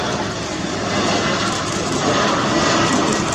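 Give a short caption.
Airbus A320neo jet airliner on final approach with its landing gear down.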